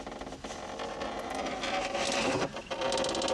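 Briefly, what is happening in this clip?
Scattered clicks and knocks of handling under the car.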